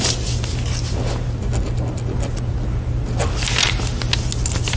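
Scattered small clicks, scrapes and rustles of someone handling things at an office desk, with a louder clatter about three and a half seconds in, over a low steady room hum.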